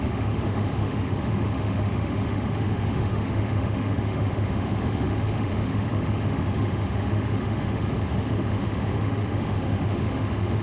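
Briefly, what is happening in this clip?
Caterpillar C13 ACERT diesel engine of a 2009 NABI 40-SFW transit bus running steadily, heard from on board the bus, with an even drone that neither rises nor falls in pitch.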